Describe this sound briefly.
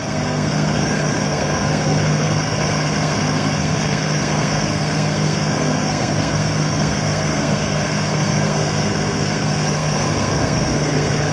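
Earthsaver P13 tub grinder with its CAT 3412 diesel engine running steadily at working speed, with a steady high whine over the engine note.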